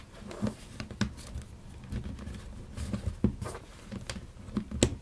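Test probes being pressed into the clip slots on the back of a Mileseey MC616 multimeter's plastic case: light rustling of the leads and scattered plastic clicks, the sharpest click near the end.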